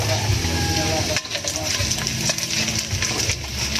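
Hot cooking oil sizzling steadily as boneless danggit (rabbitfish) pieces deep-fry in a wok, with a single click about one and a half seconds in.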